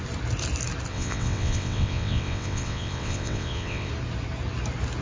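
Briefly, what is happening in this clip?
A few light clicks and crinkles from cellophane-wrapped lollipops being handled, over a low steady hum.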